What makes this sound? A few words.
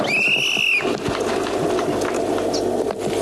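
engine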